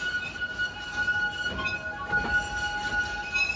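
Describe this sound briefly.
Theme-park railway train rolling along the track: a steady rumble of the coaches on the rails.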